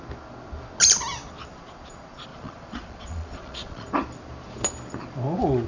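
Shih Tzu puppy vocalising in play: one sharp, high-pitched yip about half a second in, a few light clicks, and a short whine that rises and falls in pitch near the end.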